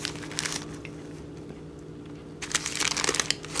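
Clear plastic bag crinkling as it is handled and opened. A few light crackles come in the first second, then dense crinkling starts about two-thirds of the way in and carries on.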